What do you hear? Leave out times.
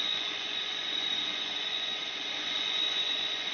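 Electric hand mixer running steadily with a high whine, its beaters whisking instant coffee, sugar and hot water in a bowl to make dalgona foam.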